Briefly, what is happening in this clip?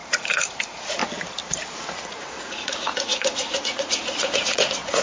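A stirring rod tapping and scraping against the sides of a paint mixing cup as thinned paint is stirred.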